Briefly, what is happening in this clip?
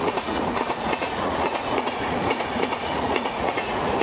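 Express passenger train passing at speed, its wheels clattering over the rail joints in a fast, steady clickety-clack.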